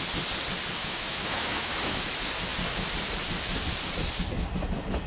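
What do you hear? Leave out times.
C12 66 steam tank locomotive approaching under power, its rapid, even exhaust chuffs growing steadily louder.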